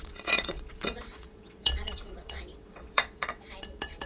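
Chopsticks clinking against a glazed ceramic bowl while picking up fried rice: a run of sharp clinks with a short ring, the loudest about two seconds in.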